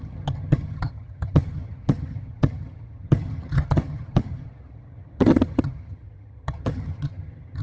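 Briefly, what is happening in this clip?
Firework display: aerial shells bursting in a rapid, irregular barrage of sharp bangs, several going off in quick clusters with short gaps between volleys.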